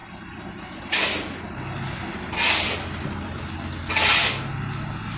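Crane truck's diesel engine running and revving up as its truck-mounted crane takes the load of a car, with three short hisses of air about a second and a half apart.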